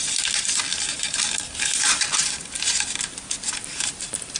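Origami paper crinkling and crackling under the fingers as a flap is opened and squashed flat. A faint, quick run of small crackles, thickest in the first couple of seconds, then sparser.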